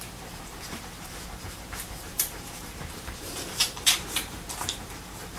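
Three-week-old puppies nursing from their mother: soft suckling smacks and scratchy rustling of paws on a fleece blanket, with a few sharper clicks around the middle.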